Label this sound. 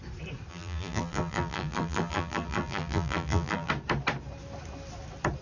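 knife chopping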